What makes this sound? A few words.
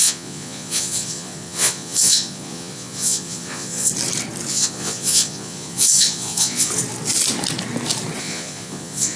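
crinkling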